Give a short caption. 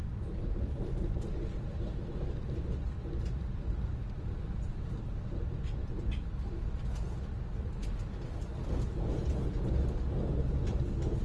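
Lastochka (ES1P) electric multiple unit running at speed, heard from inside the passenger car: a steady low rumble of the wheels on the rails and the car's running noise.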